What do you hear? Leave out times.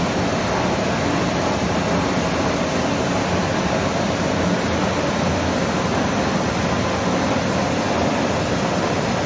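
Bed-type milling machine running under power: a steady, even rushing whir that does not change.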